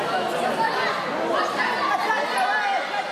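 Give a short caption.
Indistinct chatter of many voices echoing in a large sports hall.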